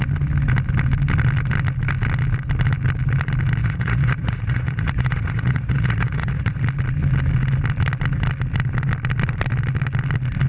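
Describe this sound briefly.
Road bike rolling over village asphalt, heard through a bike-mounted camera: a steady low drone of wind and road rumble with constant small rattling ticks from vibration of the mount.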